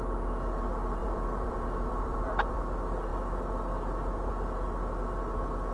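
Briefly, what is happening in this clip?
Steady idling engine hum, a low rumble with several fixed tones held throughout.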